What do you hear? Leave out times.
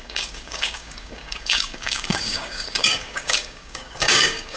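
Close-miked eating sounds: a person chewing and biting, with wet mouth noises and many quick irregular smacks as spicy Maggi noodles are eaten by hand.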